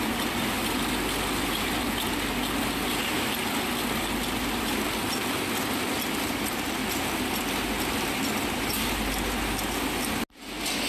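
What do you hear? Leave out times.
Match factory machines running with a steady mechanical clatter and rapid small clicks.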